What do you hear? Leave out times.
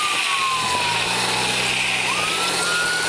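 Police siren wailing slowly, rising, holding and falling.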